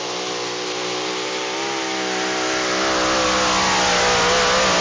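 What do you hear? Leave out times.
Mini rod pulling tractor's engine at full throttle on a pull.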